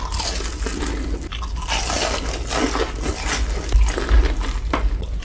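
Close-up crunching of BBQ Golden Olive fried chicken, the crispy breaded coating cracking in a run of loud bites and chews.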